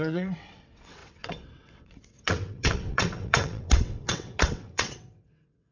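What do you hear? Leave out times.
Hand wrench working the nut on a pipe-coupling puller, a long series of metal clicks as the nut is turned and the ball joint is drawn out of the steering knuckle.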